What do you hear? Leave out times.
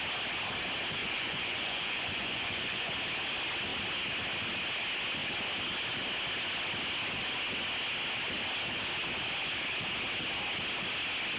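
Loud, steady stadium crowd noise, an unbroken roar of many voices, harsh and distorted from overloading the recorder.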